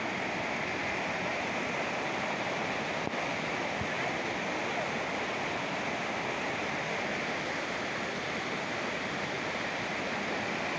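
Mountain waterfall cascading over rocks: a steady, unbroken rush of falling water.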